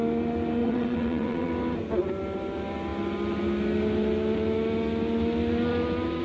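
Renault EF1 1.5-litre turbocharged V6 of a 1983 Renault RE40 Formula One car at full throttle, heard onboard. The revs climb steadily, drop back with a short click about two seconds in as it shifts up, climb again and dip once more near the end.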